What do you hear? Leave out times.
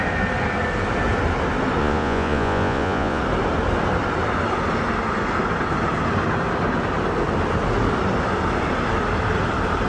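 Long intermodal freight train, its wagons loaded with swap bodies and semitrailers, passing close by.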